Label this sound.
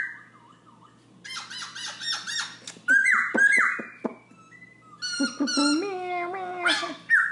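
laughingthrush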